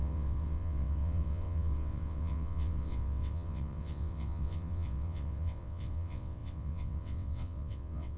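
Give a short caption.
Truck running down the road, heard from inside the cab: a steady low rumble of engine and tyres.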